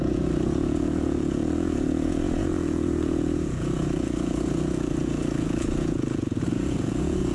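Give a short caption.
Dirt bike engine running steadily under load close to the microphone, pulling up a steep, muddy trail climb.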